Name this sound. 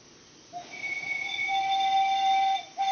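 steam locomotive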